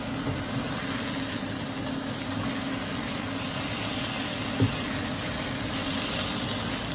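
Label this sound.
frying meat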